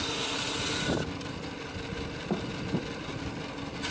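Homemade 14-inch wooden bandsaw running and sawing through a tree branch, a steady motor hum under the noise of the blade in the wood. Two sharp knocks come about two and a half and three seconds in. Wind is on the microphone.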